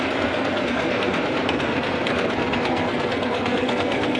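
Steam traction engine running as it is driven, a steady mechanical sound with a fast, even beat.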